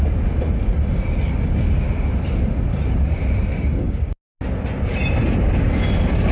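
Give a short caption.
Freight train of open gondola wagons rolling past at close range: a steady rumble of wheels on rails with scattered clicks over the rail joints.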